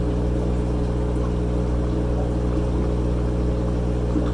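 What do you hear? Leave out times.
Tetra Whisper 60 aquarium air pump running steadily with a low electric hum, both diaphragm outlets teed into one line. Its air bubbles and gurgles through water into a quart container during a flow-rate test.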